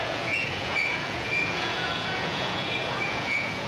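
Escalator running, a steady low mechanical rumble without a break.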